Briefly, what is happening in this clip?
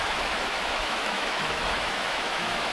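Shallow stream running over stones and small rapids: a steady, even rush of water.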